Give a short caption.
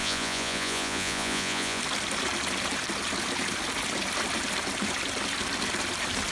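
Water spilling steadily over a low concrete weir into a concrete basin.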